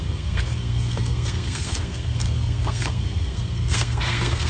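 Pages of a paper photo book being turned and handled: a few brief paper flicks and a short rustle near the end, over a steady low hum.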